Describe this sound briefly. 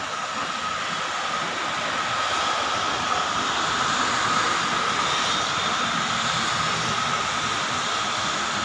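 Heavy downpour: a dense, steady rush of rain.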